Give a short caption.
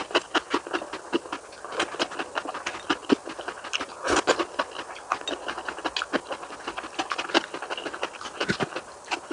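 A person chewing and crunching food close to the microphone: a dense run of crisp crunches.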